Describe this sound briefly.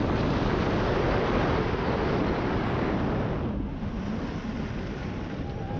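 Wind buffeting a GoPro's microphone as a rider slides at speed down a groomed ski run, with snow hissing underfoot.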